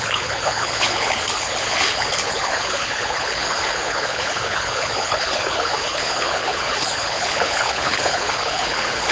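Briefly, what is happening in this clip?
Forest ambience: a shallow stream trickling steadily under a constant high drone of insects, with a few scattered light clicks and snaps.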